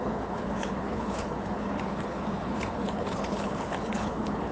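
Lop-eared rabbit crunching kale: quick, irregular crisp clicks of chewing, several a second, over a steady low hum and hiss.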